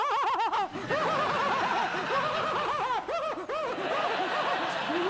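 A man laughing loudly in a rapid string of 'ha-ha' bursts, the deliberate laughter of a laughter-yoga exercise, ending in one longer drawn-out laugh.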